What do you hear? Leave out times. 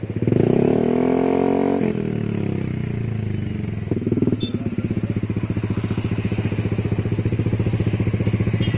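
Yamaha Aerox 155 scooter's single-cylinder four-stroke engine idling through a newly fitted SKR full-stainless racing exhaust with an oval silencer, the throttle blipped again and again.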